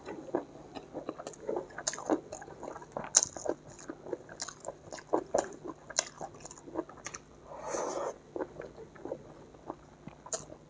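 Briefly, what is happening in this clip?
Close-miked chewing and mouth sounds of a person eating chicken curry and rice by hand: wet smacks and many short, sharp clicks at an uneven pace.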